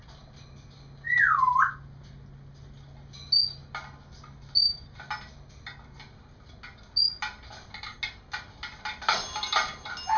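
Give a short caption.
African grey parrot whistling and chirping.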